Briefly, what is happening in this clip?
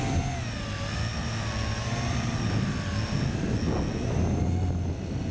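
A drone's motors and propellers whining, recorded on board close to the spinning blades: several high tones that waver up and down as the motors speed up and slow down.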